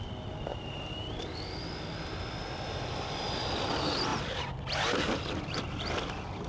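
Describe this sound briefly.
Electric motor of a radio-controlled truck at full throttle.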